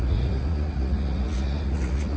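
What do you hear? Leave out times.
Steady low background hum with faint rustling and a few light clicks.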